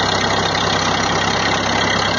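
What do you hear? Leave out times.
Ford 8N farm tractor's four-cylinder flathead gasoline engine running steadily as the tractor drives along at low speed.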